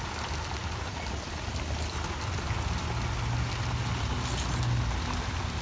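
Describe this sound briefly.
Steady rain falling outdoors, an even patter.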